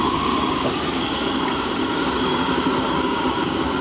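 Steady rushing noise of a stove burning used engine oil, its burner running under a large cooking pot.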